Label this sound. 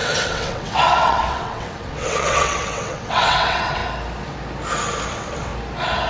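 breathing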